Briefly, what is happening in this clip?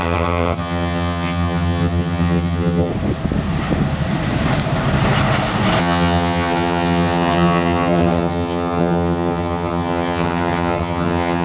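Indian Railways passenger train coaches passing close by at speed: a continuous clatter of wheels over the rail joints with the rush of the moving train.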